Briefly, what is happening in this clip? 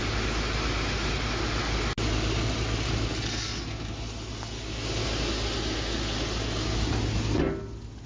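Grain pouring into a corrugated steel grain bin from the fill opening in the roof: a steady rushing hiss over a constant low machine hum.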